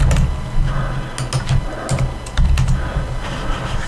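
Typing on a computer keyboard: a scattering of irregular key taps with soft low thuds under them.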